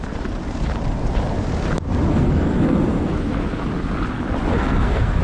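Blizzard wind buffeting the microphone in a steady low rumble, with the crunch of footsteps in snow. A single sharp click about one and a half seconds in.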